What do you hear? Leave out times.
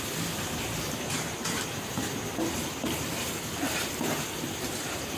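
Plastic spatula stirring and scraping a spice-and-onion masala as it fries in oil in a non-stick wok: a faint steady sizzle with irregular soft scrapes and taps of the spatula against the pan.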